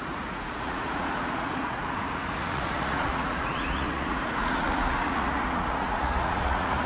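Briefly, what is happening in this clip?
City road traffic.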